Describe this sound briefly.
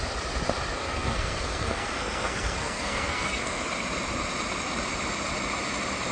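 A shallow creek running over rocks: a steady rush of flowing water whose tone shifts a few times. A low rumble of wind on the microphone runs underneath.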